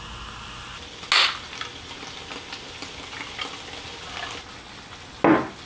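A glass jar handled on a tabletop: a sharp glassy clink about a second in, a few light clicks and scrapes, then a louder knock near the end as the jar is set down.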